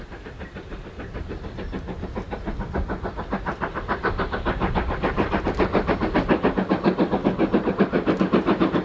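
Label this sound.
steam locomotive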